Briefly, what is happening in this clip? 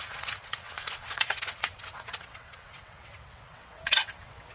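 Clicks and light knocks of fresh fish being handled and dropped into an earthen pot and onto a stone slab.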